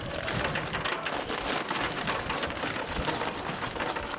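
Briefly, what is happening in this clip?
Match Light charcoal briquets pouring from their bag into a steel barrel grill, a dense, continuous clatter of lumps knocking against each other and the barrel.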